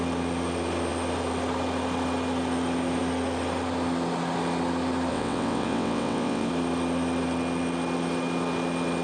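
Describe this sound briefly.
De Havilland Canada DHC-6 Twin Otter's PT6A turboprop engines and propellers heard inside the cabin in flight: a loud, steady drone with a low hum.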